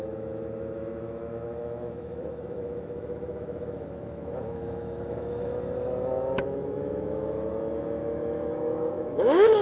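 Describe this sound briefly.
Motorcycle engine running while riding, heard from the bike itself.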